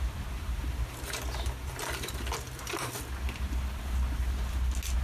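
Pencil working on drawing paper: a few short scratchy strokes, with one sharp tap about halfway through and another brief stroke near the end.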